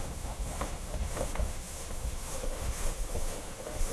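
Whiteboard eraser rubbing marker writing off the board in repeated strokes.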